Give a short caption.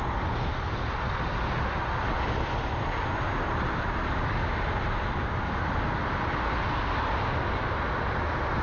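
Steady wind rush on the microphone and tyre rumble from an electric scooter riding at speed on a tarmac road, with a faint steady whine underneath.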